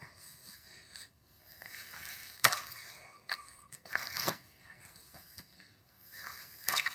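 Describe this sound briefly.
Steel spade digging into clumpy, manure-rich soil: a series of crunching scrapes as the blade is pushed in and the clods are lifted and turned.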